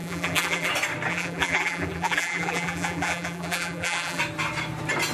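Busy commercial kitchen: a steady low hum of kitchen equipment under irregular clinks and clatter of crockery and utensils on a steel counter.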